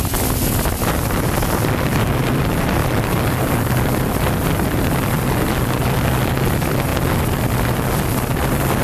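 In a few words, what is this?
drone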